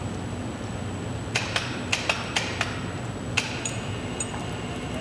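Light metal clicks and taps as a ram is fitted back onto the ram shaft of a Cameron ram-type blowout preventer: about six quick clicks from one and a half seconds in, then one or two more near the end, over a steady hiss.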